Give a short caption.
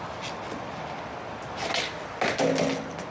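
Skateboard trick attempt on paving slabs.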